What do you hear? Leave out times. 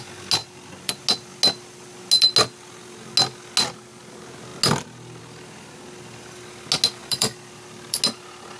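Two metal Beyblade spinning tops, one a Hasbro Metal Fury Phantom Orion, battling in a stadium, their metal wheels clashing in sharp ringing clicks.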